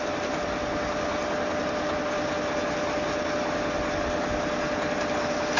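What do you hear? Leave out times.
Bulldozer diesel engine running steadily at half throttle, with a few short sharp rustles as the foil fire shelter is unfolded and shaken out.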